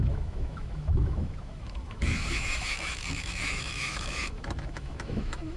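A fishing reel buzzing for about two seconds in the middle, sharp-edged at start and stop, while a hooked fish is fought on a boat rod. A couple of dull thumps come in the first second or so.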